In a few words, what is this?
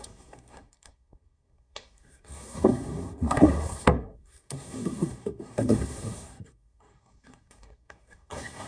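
debris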